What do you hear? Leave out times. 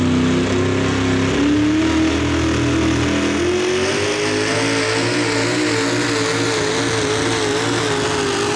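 Pulling tractor engine run hard under load.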